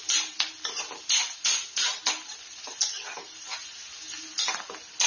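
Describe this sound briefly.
A steel spoon stirring and scraping around a steel kadai in repeated, irregular strokes, over the steady sizzle of chopped onion, green and red chillies and curry leaves frying in oil.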